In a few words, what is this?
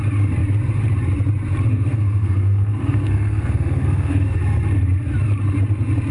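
motorcycle engine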